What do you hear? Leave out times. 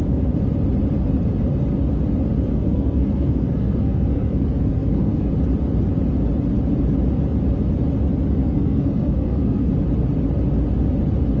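Steady cabin noise of an Airbus A319 climbing after takeoff, engine and airflow heard from inside the passenger cabin, deep and even in level.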